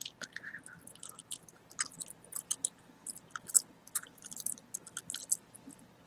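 Close-miked chewing gum: wet mouth clicks and smacks come irregularly, several a second, with one sharper smack a little before four seconds in.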